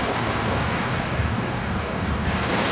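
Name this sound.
waves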